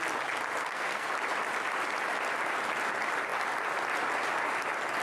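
Audience applause: a steady round of clapping from a seated crowd in a large hall.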